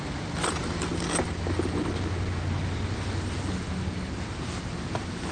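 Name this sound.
vehicle engine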